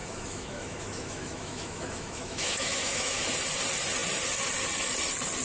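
Vegetables sizzling quietly in a hot pressure cooker pot; about two seconds in, water is poured in and the pot breaks into a loud steady hiss and sizzle that lasts about three and a half seconds.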